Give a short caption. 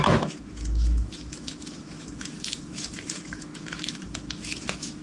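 Slime being squeezed and stretched by hand: a steady run of small sticky pops and crackles.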